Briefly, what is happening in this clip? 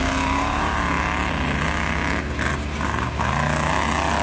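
Off-road trophy truck engine revving hard as the truck races by on dirt, its pitch rising and falling repeatedly with the throttle.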